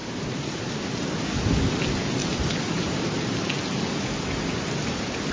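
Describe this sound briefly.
Rain falling steadily with low rumbles of thunder.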